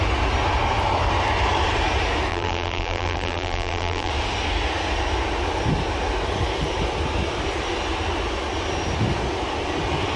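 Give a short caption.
Boeing 737-800's CFM56-7B turbofan engines at takeoff thrust during the takeoff roll and climb-out.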